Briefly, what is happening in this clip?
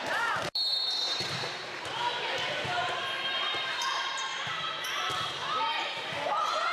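Players and spectators talking and calling out in a large gym, with the sharp hits of a volleyball during a rally.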